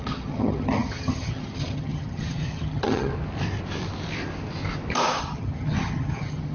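Stroller seat being fitted onto its folding frame: a few separate hard plastic-and-metal clicks and knocks, the sharpest about half a second in, then two more a couple of seconds apart and a low thump near the end.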